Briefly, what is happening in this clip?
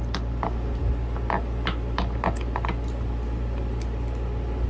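Small metal clicks and taps as the pinion shaft and its side cover are worked into a Saginaw power steering gear box housing.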